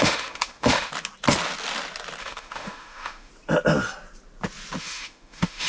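A large Early Jersey Wakefield cabbage being harvested with a knife: three sharp crunching cracks about half a second apart as the stalk and outer leaves are cut and broken, then softer crunches and rustling of leaves.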